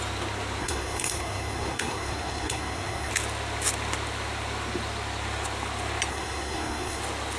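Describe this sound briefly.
Curved sickle blade chopping into the fibrous husks of palmyra palm fruits: sharp, separate cuts at irregular intervals, about a dozen in all, several early and a quick run of them later.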